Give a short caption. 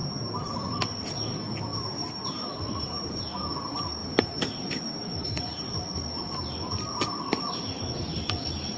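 Outdoor ambience.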